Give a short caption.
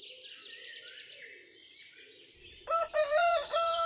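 Farmyard ambience.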